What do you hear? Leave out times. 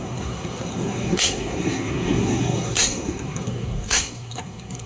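Hammer blows on red-hot steel knife stock on a steel post anvil, a sledge striking a handled set hammer held on the blade.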